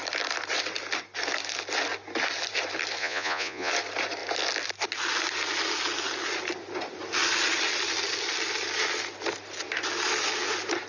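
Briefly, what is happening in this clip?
Hands pressing, squeezing and kneading slime: a dense run of crackling, popping and squishing.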